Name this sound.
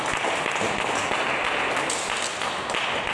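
table tennis ball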